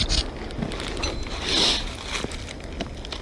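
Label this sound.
rope handling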